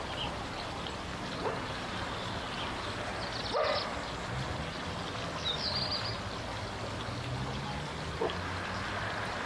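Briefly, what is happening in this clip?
A few short animal calls over a steady outdoor background.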